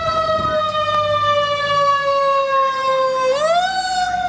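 Fire engine siren wailing: a tone that slowly falls, is quickly brought back up about three and a half seconds in, then slowly falls again.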